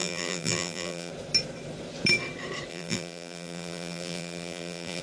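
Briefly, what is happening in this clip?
Metal spoon clinking against a cut-glass bowl while stirring a thin vinegar-and-chili dipping sauce.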